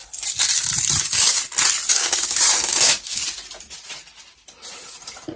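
Plastic wrapping and tape on a rolled-up canvas crinkling and crackling as it is handled and pulled at to open it, dense for about three seconds, then softer rustling.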